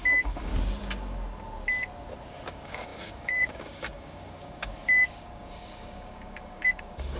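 Car's dashboard warning chime beeping five times, evenly, about every second and a half, over a low in-car background, with a brief low rumble about half a second in.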